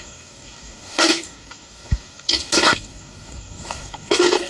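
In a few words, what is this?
snail shells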